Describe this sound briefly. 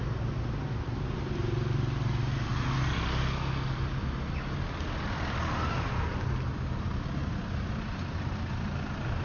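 Town street traffic.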